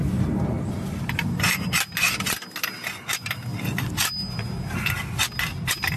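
Metal hand tools scraping and clicking against car parts, an uneven run of sharp knocks and scrapes, while the CV axle's seal is being pulled out.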